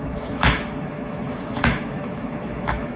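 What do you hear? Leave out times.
Kitchen knife cutting the stem off an eggplant on a plastic cutting board: a few sharp knocks as the blade meets the board.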